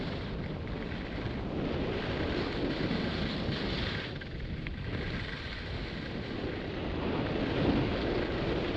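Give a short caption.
Wind rushing over a helmet camera's microphone during a fast downhill ski run, mixed with the hiss and scrape of skis on groomed snow.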